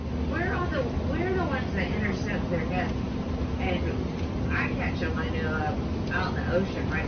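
Steady low rumble of a moving vehicle heard from inside the cabin, with a person talking over it.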